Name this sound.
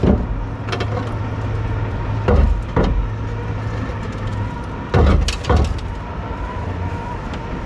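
roof tiles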